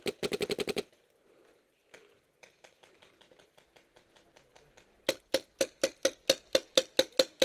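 Paintball markers firing in rapid strings of sharp pops: a fast, loud burst about a quarter of half a second in, fainter scattered shots in the middle, then a loud, even string of about six or seven shots a second from about two-thirds of the way through.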